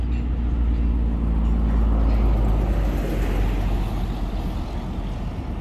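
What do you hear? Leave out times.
A diesel engine running, its pitch rising and falling, over a heavy low rumble.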